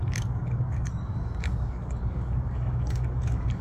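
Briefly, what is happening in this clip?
Stray cats crunching dry kibble and treats off the ground, a steady run of quick crunches and clicks. A steady low rumble sits underneath.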